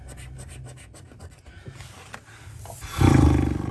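A coin scratching the latex coating off a scratchcard in quick, short strokes, then a louder rushing sound near the end.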